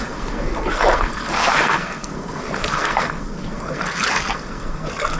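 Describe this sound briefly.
Small waves lapping at the shore.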